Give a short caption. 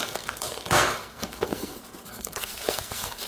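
Cardboard box being opened and an appliance pulled out of its packing: cardboard flaps rustling and scraping, plastic and foam crinkling and rubbing.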